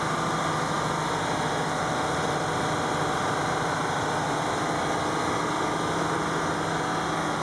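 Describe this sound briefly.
Detroit Diesel two-stroke V6 diesel engine of a 250 kVA generator set, running steadily at constant speed.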